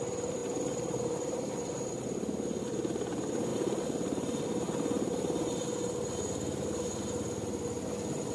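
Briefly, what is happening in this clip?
Large helicopter approaching: a steady turbine whine over rotor noise, growing steadily louder as it comes in low toward the camera.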